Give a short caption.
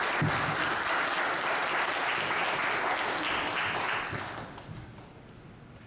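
Audience applauding.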